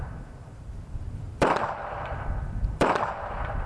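Two 9mm pistol shots about a second and a half apart, each followed by a short ringing echo.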